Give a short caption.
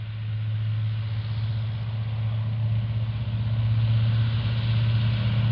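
A 1929 Command-Aire biplane's 235-horsepower Wright radial engine running at takeoff power, a steady low drone that grows louder as the plane runs toward and lifts off past the listener.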